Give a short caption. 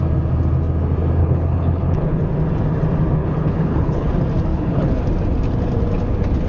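Engine and road noise of a moving vehicle heard from inside the cabin.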